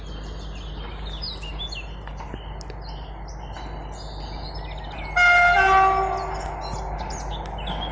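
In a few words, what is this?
train horn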